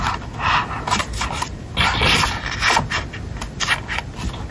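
Pages of a glossy photo book being turned by hand: a series of short papery rustles and swishes, one every half second to a second.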